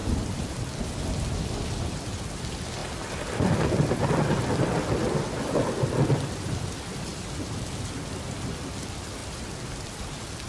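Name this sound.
thunderstorm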